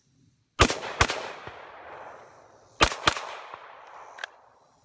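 Two quick rifle shots about a second in, then two quick pistol shots about two seconds later, each pair followed by a long fading echo across the range: a rifle-to-pistol transition drill. A short click follows near the end.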